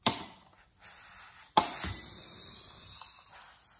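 Scissors snipping into a filled latex balloon: two sharp snips about a second and a half apart, the second followed by a steady hiss of about two seconds as the slit balloon gives way.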